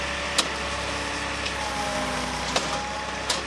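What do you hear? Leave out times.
Engine-powered firewood machinery running.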